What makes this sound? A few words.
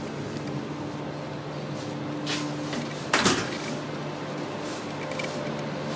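room hum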